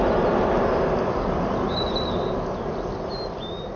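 Jet airliner engine noise fading steadily as the aircraft moves away, with small birds chirping over it about halfway through.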